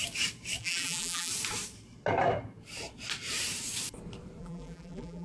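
Stir-fry of meat and vegetables sizzling and being tossed in a frying pan: a hissing sizzle with a heavier scrape of food against the pan about two and a half seconds in, cutting off suddenly past the middle.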